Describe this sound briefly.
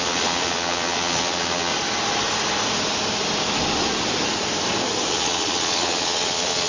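Rotary glass-bottle beer filling machine running: a loud, steady hissing machine noise with no breaks.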